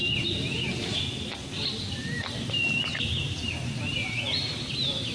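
Birds chirping and whistling over a steady low rumble of outdoor noise, with three sharp clicks around the middle.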